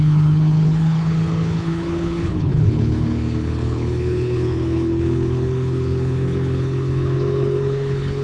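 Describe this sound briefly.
Old Porsche 911's air-cooled flat-six engine running steadily.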